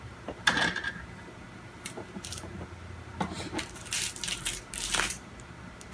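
A spoon clinking and scraping against a bowl of baby cereal while scooping and feeding: a few faint, separate clicks, the sharpest about half a second in, then a quick run of scrapes and clicks a few seconds later.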